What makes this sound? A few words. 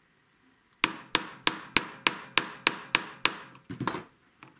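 hammer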